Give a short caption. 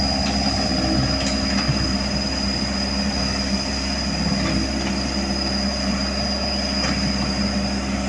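Hyundai R80-7 mini excavator's diesel engine running steadily while it digs and swings, with its note swelling now and then under hydraulic load.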